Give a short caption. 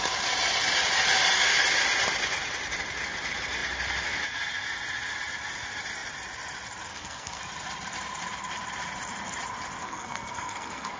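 Garden-railway locomotive Bagnall 'Brick' hauling a train of small metal tipper trucks: a steady rattle and clatter of wheels on the track.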